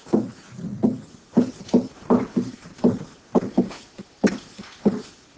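Pen strokes knocking and tapping on a hard writing surface as words are handwritten: a string of irregular sharp knocks, two or three a second.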